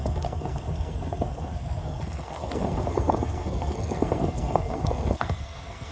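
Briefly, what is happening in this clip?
Liquid boiling in a saucepan on a portable stove, with a dense run of small bubbling pops over a low rumble.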